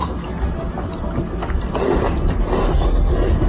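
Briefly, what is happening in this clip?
Potato chips being bitten and chewed: scattered crunches at irregular intervals.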